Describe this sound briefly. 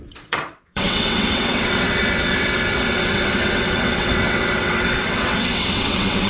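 Stationary woodworking power tool running steadily while a small wooden block is held against it.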